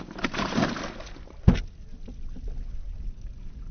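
Water splashing and pouring as a live bass is lowered into a plastic weigh-in bag, with one sharp knock about one and a half seconds in.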